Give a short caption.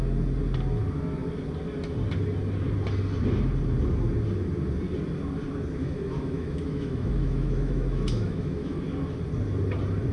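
Cordless impact wrench hammering on a cab mount bolt under a vehicle.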